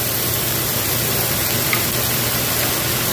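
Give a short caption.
Sliced mushrooms, spinach, bell peppers and onion sizzling steadily in oil in a frying pan as they are stirred with a wooden spoon, with occasional short taps and scrapes of the spoon against the pan.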